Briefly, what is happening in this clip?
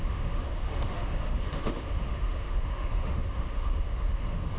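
Steady wind rush and low buffeting on the microphone of a gravel bike ridden at speed.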